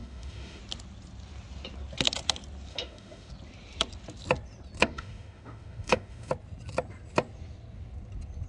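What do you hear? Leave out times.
Garlic cloves being peeled by hand: the dry, papery skins rustle and crackle.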